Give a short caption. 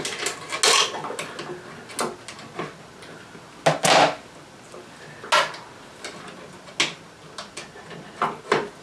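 Irregular clicks, taps and scrapes of a 1924 Chelsea Model 122 regenerative radio being taken apart by hand, its wiring and small metal parts handled and pulled off the chassis. A few louder knocks stand out among them.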